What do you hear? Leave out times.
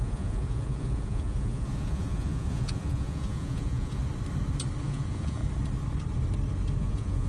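Steady low rumble of a Toyota car's engine and tyres heard from inside the cabin while driving.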